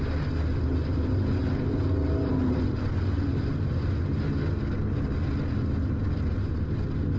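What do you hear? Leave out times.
Ford Mustang GT convertible's V8 engine and exhaust while driving, the engine note climbing and easing off with the throttle over steady road and wind noise.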